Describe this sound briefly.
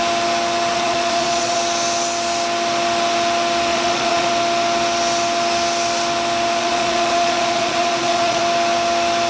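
A small narrow-belt grinder and a shop vacuum run with a steady whine.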